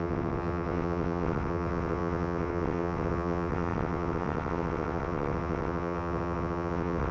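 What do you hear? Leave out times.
MTR M-train electric multiple unit heard from inside the car, running at speed through the tunnel: a steady rumble of wheels on track with a steady motor hum.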